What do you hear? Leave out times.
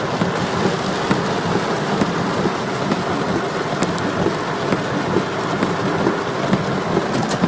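Heavy rain beating on a car's roof and windshield, heard from inside the car, as a steady hiss with scattered small clicks and knocks.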